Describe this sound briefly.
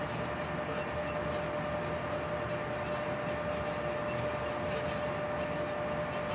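DB class 139 electric locomotive running steadily, heard inside the cab: even rolling and running noise under a steady whine, with a few faint clicks.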